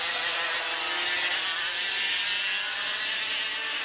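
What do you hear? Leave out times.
A pack of Parilla two-stroke kart engines racing, several overlapping notes rising and falling as the drivers go on and off the throttle through the corners.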